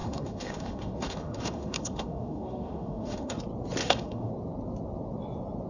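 A quick run of sharp clicks and crackles from a fish and lure being handled in a landing net, ending with one louder click about three and a half seconds in, over a steady low rumble.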